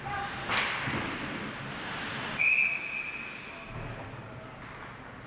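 A referee's whistle blown once in a single steady blast of about a second, stopping play in an ice hockey game. A sharp knock, a stick or puck hit, is heard shortly before it, over the steady noise of the rink.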